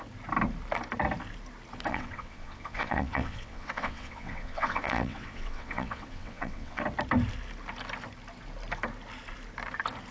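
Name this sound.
kayak paddling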